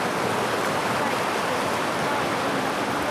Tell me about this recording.
what you doing? recording the seashore